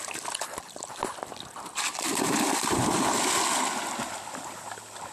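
Black Labrador plunging into a pond after a thrown stick: a big splash about one and a half seconds in, then water churning as it swims off, fading away. A few light clicks come before the splash.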